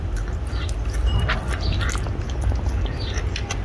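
F1 Savannah cat chewing and gnawing a raw chicken leg, with irregular short crunching clicks.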